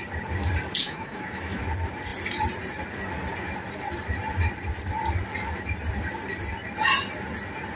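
A cricket chirping steadily, one short high chirp about every second, with a couple of faint clicks from handling the camera gear.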